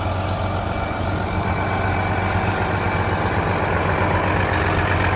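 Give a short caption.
Diesel engine of a Volvo FM crane truck running steadily at idle while it powers the truck-mounted knuckle-boom crane lifting a septic tank.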